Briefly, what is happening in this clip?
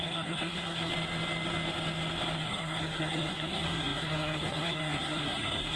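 A tractor-drawn Yield Max sweet potato harvester digging rows: a steady drone of the engine and the running digger chains, unchanging in pace.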